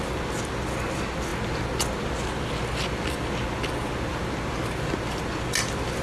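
Spoonfuls of blender-crushed ice being eaten: scattered faint crunches and clicks over a steady low hum, with one sharp, much louder click near the end.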